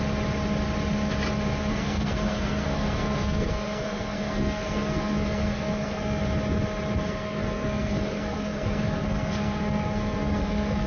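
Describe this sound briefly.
Fendt tractor engine running at a steady speed, a constant hum with fixed tones, while the grain bag extractor's auger is folded down. A couple of faint ticks come through.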